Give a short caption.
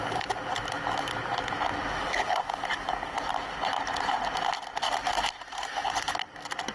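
Skis scraping over hard-packed groomed snow during a fast downhill run: a steady scratchy hiss broken by frequent sharp crackles as the edges bite and chatter.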